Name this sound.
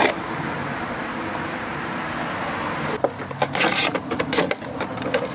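plastic bottle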